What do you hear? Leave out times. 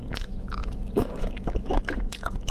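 A person eating: biting and chewing food, with many sharp, irregular crunches.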